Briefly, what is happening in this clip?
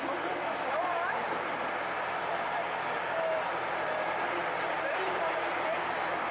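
Indistinct chatter of many voices overlapping in a steady murmur, with no single clear speaker.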